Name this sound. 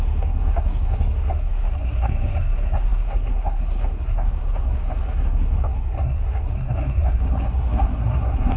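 reversing alarm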